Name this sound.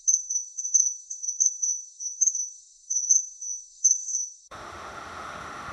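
kingfisher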